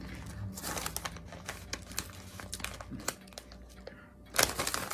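Crisp, irregular crackling and clicking of puffed fried seaweed chips being chewed, with a louder burst of crackle a little before the end.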